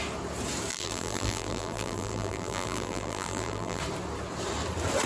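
Knocks from a large cardboard shipping box as an e-bike is tugged at inside it: two light knocks about a second in, then a sharper, much louder thump near the end.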